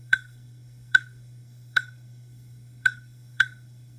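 Five sharp computer mouse clicks at irregular intervals, each with a brief high ring, over a steady low electrical hum.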